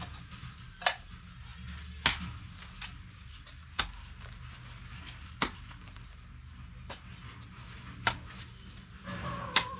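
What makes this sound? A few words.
knocking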